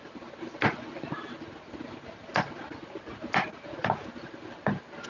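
A handful of sharp, short clicks or taps at irregular intervals, about a second apart, with a quick double tap near the end.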